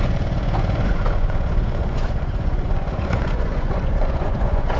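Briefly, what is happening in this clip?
Small scooter-type motorbike's engine running steadily while riding over a rough grass track, swelling and easing in spells, with scattered knocks and rattles from the bumpy ground.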